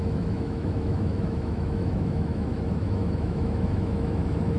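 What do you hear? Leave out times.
Airliner cabin noise.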